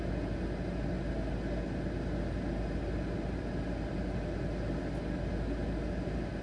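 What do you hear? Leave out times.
Car wash tunnel equipment running: a steady mechanical hum with a low drone and no breaks.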